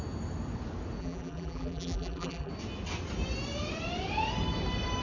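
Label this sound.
subway train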